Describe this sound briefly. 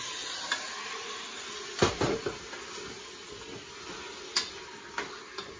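Beef and garlic sizzling in oil in an aluminium pressure-cooker pot while a wooden spoon stirs them, knocking against the pot several times.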